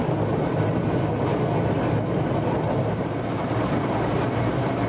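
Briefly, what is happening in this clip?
Climax geared steam locomotive running under way, heard from inside its cab: a loud, steady din of engine and running noise that holds unbroken.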